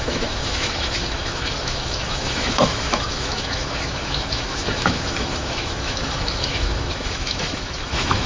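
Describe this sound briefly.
Scattered sharp plastic clicks and knocks as garden-hose quick connectors are fitted onto the inlet and outlet of a drill-driven pump.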